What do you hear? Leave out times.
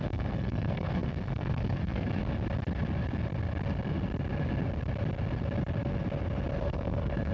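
Steady rumble of a moving Santa Fe diesel freight locomotive, heard from a car pacing it, mixed with the car's wind and road noise.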